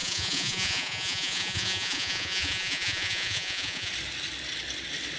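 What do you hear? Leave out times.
Battery-powered toy train running on its track: the small electric motor whirs and the wheels rattle over the rails. The sound grows louder and fades again several times as the train passes close by.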